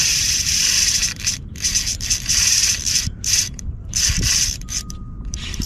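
Spinning reel's drag buzzing in irregular spurts as a hooked fish pulls line off against it.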